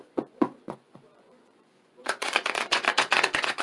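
A deck of tarot cards being shuffled by hand. A few light taps of the cards come in the first second, then a rapid run of card clicks lasts about a second and a half near the end.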